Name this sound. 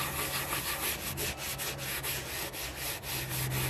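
cloth rubbing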